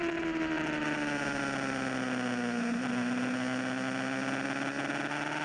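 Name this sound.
motorcycle engine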